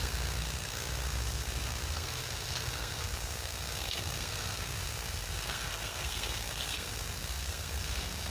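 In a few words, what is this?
knife cutting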